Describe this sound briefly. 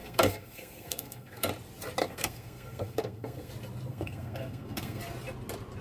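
Gulab jamun balls frying in hot oil with a soft sizzle.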